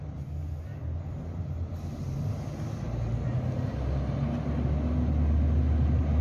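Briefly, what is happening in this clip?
Marcopolo Paradiso G6 double-decker coach's diesel engine drawing near, growing steadily louder.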